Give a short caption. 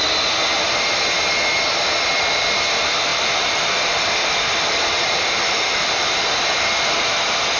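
Electric belt sander running steadily with no load, its abrasive belt spinning freely at full speed with the machine turned upside down for belt tracking: a steady whir with a high whine on top.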